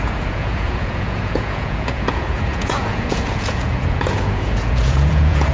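Tennis balls struck by racquets on clay courts: several sharp pocks spread through the few seconds, over a low steady rumble that swells near the end.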